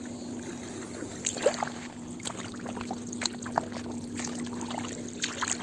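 Irrigation water pump motor running with a steady hum, while water spurts from leaks in its discharge pipe and splashes into a flooded field, with scattered sharp splashes and drips.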